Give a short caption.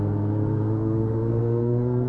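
Kawasaki ZX-10R's inline-four engine heard from on board the moving bike.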